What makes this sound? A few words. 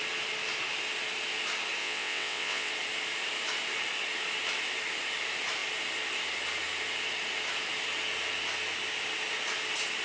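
background noise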